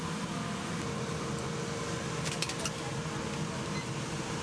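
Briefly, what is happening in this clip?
Commercial kitchen noise: a large noodle-cooking pot at a rolling boil.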